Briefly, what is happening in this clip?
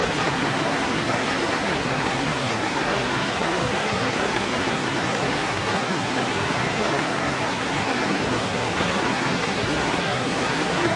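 Fast-flowing floodwater rushing in a steady, loud roar, with a few brief clicks.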